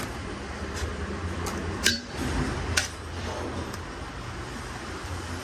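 Kitchen utensils and dishes clinking now and then, about six sharp clinks with one louder one near the middle, over a steady low hum.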